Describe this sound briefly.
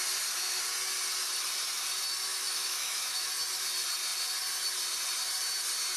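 18-volt cordless drill spinning a foam polishing pad against a glass-ceramic cooktop.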